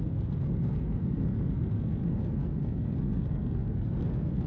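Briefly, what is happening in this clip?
Boeing 737-900ER's CFM56-7B jet engines running at taxi power, heard inside the cabin as a steady low rumble.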